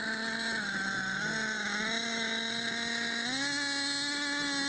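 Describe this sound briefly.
Small nitro RC buggy engine running and revving up and down under throttle.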